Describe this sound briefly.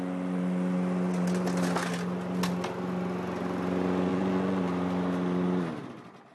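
Toro walk-behind gas lawn mower engine running steadily.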